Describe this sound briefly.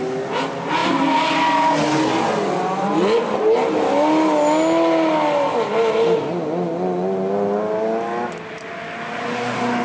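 Several Ferrari sports-car engines revving and pulling away one after another, their notes rising and falling and overlapping.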